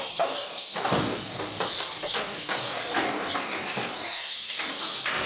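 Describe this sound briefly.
Ewes bleating in a sheep handling chute.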